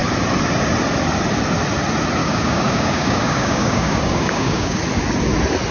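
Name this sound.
ocean surf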